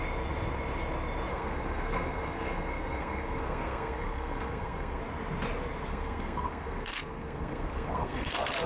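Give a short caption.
Steady diesel drone at a railway platform as a NSW TrainLink Xplorer diesel railcar draws in.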